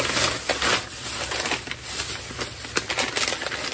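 Snack packaging rustling and crinkling as it is handled, with scattered small clicks and knocks.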